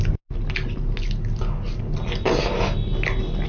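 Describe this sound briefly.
Close-up chewing of chicken curry and rice eaten by hand, with many short, wet mouth clicks and smacks.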